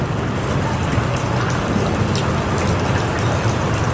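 A steady, even hiss with faint scattered ticks and no voice.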